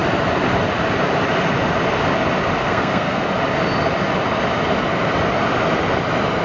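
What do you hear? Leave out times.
Siemens Vectron electric locomotive (ZSSK class 383) running with a steady rumble and hiss.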